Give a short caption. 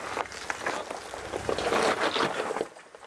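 Jeep Wrangler JK crawling over rock, its engine running low under tyres crunching and grinding on rock and gravel.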